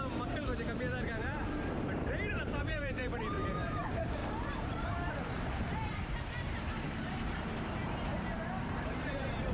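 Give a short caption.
Riders screaming on a spinning, tilting bowl amusement ride, long rising-and-falling shrieks one after another over the steady rumble of the ride's machinery.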